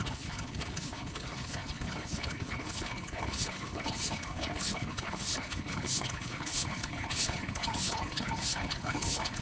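Yanmar Diesel Type HC single-cylinder diesel engine (10 hp, rated 600 rpm) running steadily, its exhaust breathing out through the silencer in a regular, even beat over a low rumble. The beat grows more pronounced from about three seconds in.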